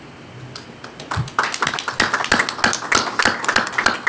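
Audience applauding at the close of a talk, starting about one and a half seconds in, with separate hand claps standing out.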